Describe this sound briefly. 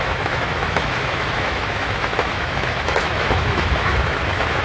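Steady rain falling on a caravan roof, with a low rumble underneath. A few sharp taps stand out.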